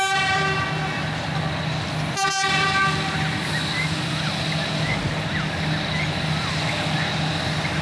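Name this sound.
train horn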